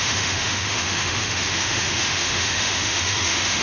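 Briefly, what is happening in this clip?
Train cars rolling past on the rails, a loud, steady wheel-and-rail noise with a low drone underneath.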